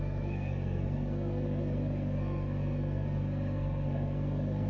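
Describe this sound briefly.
Camper van's engine running steadily at low revs, heard from inside the cab, while the van creeps slowly under careful clutch control.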